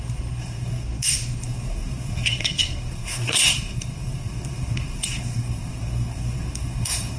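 Utility-knife blade cutting and scraping at the plastic casing of a laptop CMOS coin-cell battery pack: a few short, sharp clicks and scrapes, the loudest about three seconds in.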